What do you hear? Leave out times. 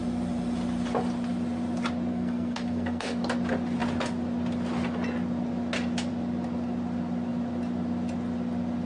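Dell Optiplex 780 power supply crackling and popping irregularly over a steady electrical hum, the sound of the supply failing after being abused with liquid.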